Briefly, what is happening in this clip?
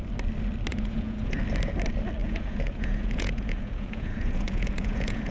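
Mountain bike rolling fast down a loose gravel track: a steady rumble of tyres on stones with wind on the microphone, and frequent sharp clicks and rattles as the bike hits bumps.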